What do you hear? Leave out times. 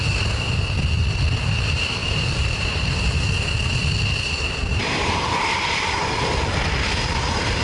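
Fighter jet engines whining steadily at taxi power. First an F-22 Raptor's steady high whine with low rumble.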